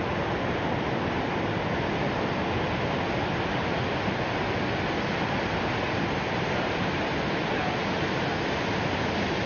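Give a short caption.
Big ocean surf breaking, heard as a steady, even wash of noise with no single crash standing out.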